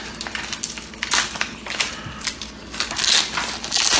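A foil trading-card pack wrapper being torn open and handled by hand: irregular crinkling and crackling, loudest about three seconds in.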